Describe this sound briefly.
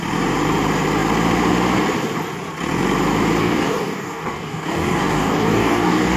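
JCB 3DX Super backhoe loader's diesel engine running hard as the front bucket pushes into a heap of dirt, sending up black exhaust smoke.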